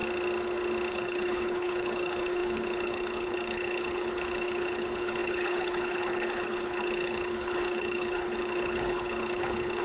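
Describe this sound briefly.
Central Machinery wood lathe running at a steady speed with a steady motor hum, while a cutter held in locking pliers turns down a spinning brass pen centre band.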